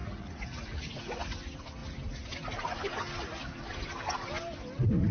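Shallow seawater trickling and sloshing around feet wading across a sandy tidal flat. About five seconds in there is a louder low rush, and then the sound cuts off suddenly.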